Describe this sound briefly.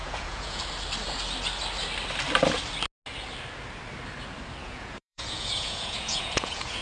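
Small birds chirping.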